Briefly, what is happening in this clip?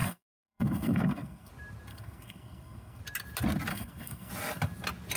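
Handling noise from sorting through a cardboard box of keepsakes: papers rustling and cardboard scuffing, with light clinks and jangles of small metal items.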